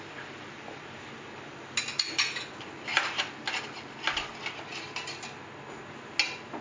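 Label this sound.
cutlery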